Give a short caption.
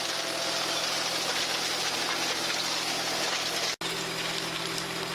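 Tractor engine running steadily as its hydraulic vineyard sweep heads spin through the dirt along the row, with a steady hiss over the engine note.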